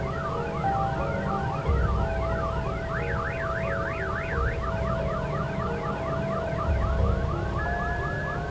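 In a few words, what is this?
siren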